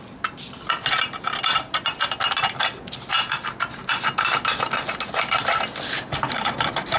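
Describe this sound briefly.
Steel shift forks and shift rail of a T5 transmission clinking and rattling against the cast aluminum shift cover as they are worked into place by hand.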